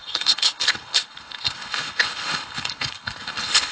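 A saddled horse's hooves stepping on arena sand as it moves off into a trot on the lunge line, with a few sharp clicks, the loudest about two seconds in.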